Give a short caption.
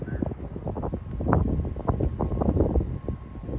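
Wind buffeting the microphone in uneven gusts.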